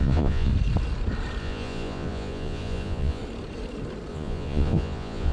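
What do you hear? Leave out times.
City road traffic: vehicle engines and tyres rumbling past unevenly, with a few short sharp knocks.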